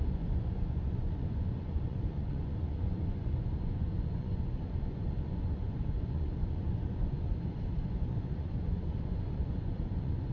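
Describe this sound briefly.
Boeing 767-300's jet engines at climb power just after takeoff, heard inside the cabin as a steady, dense low rumble with a faint steady whine over it.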